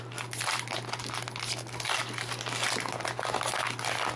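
Foil wrapper of a Pokémon booster pack crinkling as it is torn open and the cards are pulled out, in quick irregular crackles.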